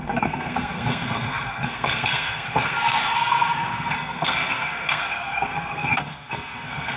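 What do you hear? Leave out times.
Ice hockey play at the net: skate blades scraping the ice and sticks clacking.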